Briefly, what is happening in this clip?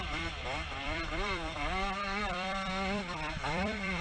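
125cc two-stroke motocross bike engine revving hard under racing throttle, its pitch climbing and dropping again and again as the rider opens up, shifts and backs off.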